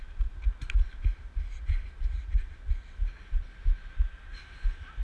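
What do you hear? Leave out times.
Wind buffeting the microphone of a GoPro Hero 1 in an open skeleton housing.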